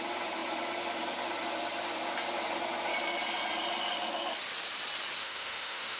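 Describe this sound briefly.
Gekon Mikro belt grinder running with a steady motor hum as a metal workpiece is ground against the open, unsupported stretch of its abrasive belt.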